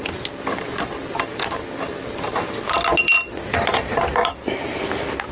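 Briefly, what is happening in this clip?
Valve spring compressor being released and lifted off a motorcycle cylinder head.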